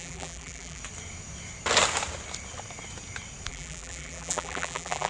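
Night insects trilling steadily in a high thin tone, with scattered footsteps and light clicks through undergrowth and one loud, brief rustle about one and a half seconds in.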